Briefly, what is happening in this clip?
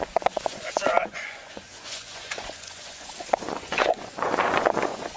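Rustling, clicks and knocks of plastic bags and a cardboard diaper box being handled in a pickup's back seat, picked up close by a body-worn camera, with indistinct voices.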